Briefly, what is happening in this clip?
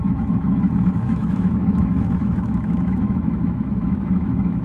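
Boston Whaler Outrage's outboard motor running steadily as the boat cruises: an even low drone with a steady rush over it.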